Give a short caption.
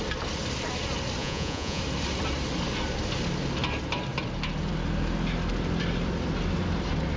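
Egg fried rice sizzling in a carbon-steel wok over a gas wok burner with a steady low rumble. A metal ladle scrapes and knocks against the wok.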